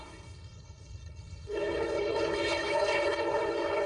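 Diesel locomotive air horn sounding one long blast, a chord of several tones lasting about two and a half seconds and cut off abruptly, over the low rumble of a train.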